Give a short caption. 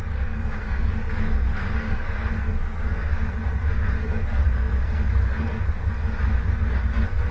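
Steady low rumble of a car driving along a snow-packed road.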